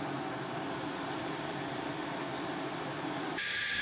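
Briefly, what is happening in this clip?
F-16 fighter jet's engine running on the ground: a loud, steady jet hiss with a high whine on top.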